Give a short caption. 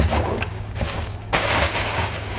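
Thin plastic shopping bags rustling and crinkling in irregular bursts as they are pulled open and handled.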